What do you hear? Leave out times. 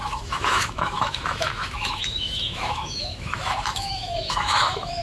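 A hand mixing cut green jujube pieces with spices, herbs and dried chillies on a banana leaf: soft, irregular clicks and crackles of fruit and leaves being pressed and tossed together.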